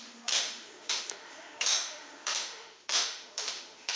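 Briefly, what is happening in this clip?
Tap shoes striking a tile floor in a steady rhythm.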